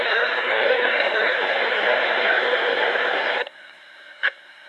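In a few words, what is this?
weather radio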